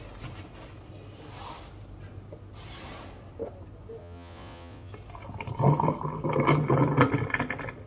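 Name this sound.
pouring liquid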